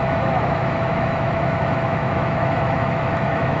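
Aircraft on the tarmac running steadily: an even roar with a constant mid-pitched whine, typical of an airliner's auxiliary power unit or idling engines.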